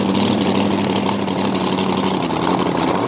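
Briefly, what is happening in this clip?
Supercharged, alcohol-injected V8 of a drag boat idling with a steady, even note.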